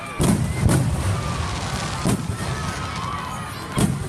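Aerial fireworks bursting: four sharp booms, the first two about half a second apart, then one more about two seconds in and another near the end.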